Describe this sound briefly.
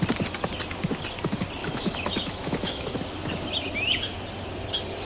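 A horse trotting, its hooves beating in a steady run of hoofbeats.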